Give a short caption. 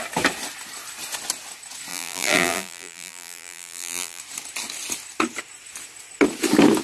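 Irregular sharp knocks and cracks, scattered and uneven.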